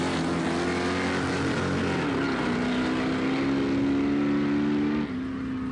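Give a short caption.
Drag-racing engines: a 1958 Dodge pickup and another car rev at the starting line.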